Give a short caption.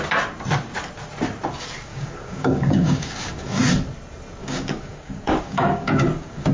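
Sandpaper rasping against the bore of a rough-cast recording cylinder as it is worked back and forth on a sandpaper-wrapped Edison mandrel, in repeated uneven strokes with a few sharper knocks. This is the reaming that cuts the inside to the taper that fits the Edison mandrel.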